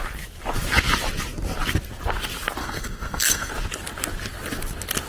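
Footsteps crunching on a gravel lane at a steady walking pace, with one louder, sharper crunch about three and a half seconds in.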